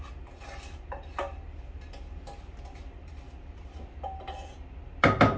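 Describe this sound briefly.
Kitchen utensils and cookware clinking and tapping while a sauce is poured and scraped into a baking dish. Light taps run throughout.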